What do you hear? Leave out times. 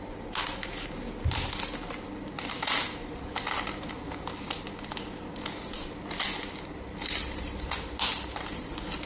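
Plastic toys rattling and knocking against each other as a hand rummages through a cardboard box full of them.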